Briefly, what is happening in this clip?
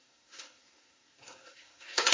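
Hands working small metal CPU-cooler mounting parts (threaded standoffs and screws) on a motherboard: light clicks and clinks.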